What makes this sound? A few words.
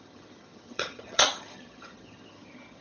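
scissors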